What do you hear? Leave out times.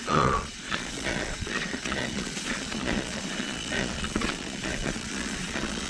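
Mountain bike riding fast down a muddy dirt singletrack, heard from a camera on the bike or rider: steady tyre rumble and the bike rattling over bumps, with wind buffeting the microphone.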